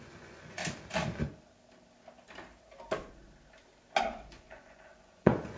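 Turntable being cued for the next side of a 78 rpm shellac record: a few handling clicks and knocks in the first half, then the stylus set down on the record with a sharp thump about five seconds in, followed by steady surface hiss from the groove.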